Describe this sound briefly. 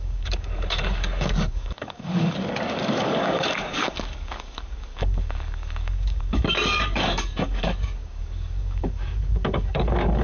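Camp kitchen gear being handled and packed away at the open back of an SUV: scattered clicks, knocks and light clatter of items set down and moved about in the slide-out drawers.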